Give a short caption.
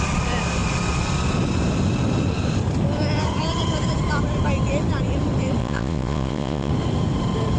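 Motorcycle running at road speed, heard from the pillion seat, with wind rushing over the microphone.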